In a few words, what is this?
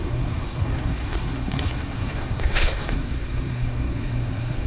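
fishing reel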